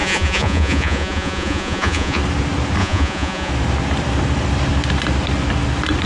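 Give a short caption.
Scattered clicks, taps and scrapes of a metal hook or rod and a fuel filter against the plastic fuel tank of a Stihl 028 chainsaw, as the new filter is worked down into the tank through the filler neck, over a steady background hum.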